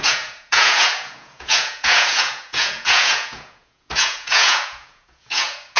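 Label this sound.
trowel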